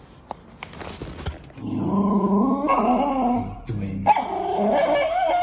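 A small dog vocalizing in two long, wavering whine-like stretches, starting about one and a half seconds in. A short break and a sharp click come near the middle.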